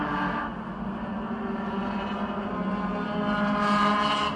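Race car engine noise, a steady pitched drone that swells briefly about three and a half seconds in.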